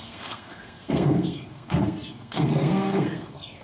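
Electric fuel pump running in several short bursts, each starting with a click as two relay wires are touched together, its whir rising and sagging in pitch with each burst. It is filling the carburetor's float bowls while the float level is set.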